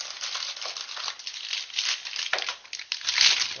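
Plastic wrapping around a graphics card crinkling and rustling as it is handled and lifted out of its box, in irregular bursts that grow louder near the end.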